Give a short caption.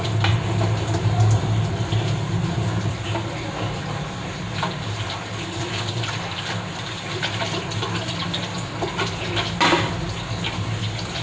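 Kitchen tap running into a sink while dishes are washed by hand, with a steady low hum underneath and a few sharp clinks of dishes knocking together, three of them louder.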